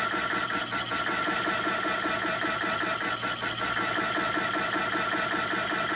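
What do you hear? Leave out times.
HSS slitting saw in a mini lathe spindle turning at about 350 RPM, cutting a cross slot into a brass bar: a continuous ringing cut over the running lathe.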